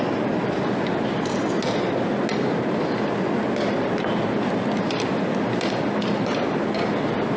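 Wooden chess pieces being set down on a board and a chess clock's buttons being pressed in quick turns in a blitz game: a dozen or so sharp, irregular clicks and clacks over a steady background hiss.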